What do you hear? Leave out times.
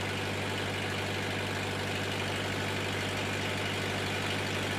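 Lister HA4 four-cylinder air-cooled diesel generator running steadily without a muffler.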